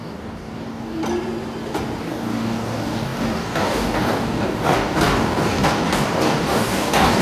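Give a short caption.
New York City subway train pulling out and gathering speed, its rumble growing steadily louder as the wheels clack over the rail joints.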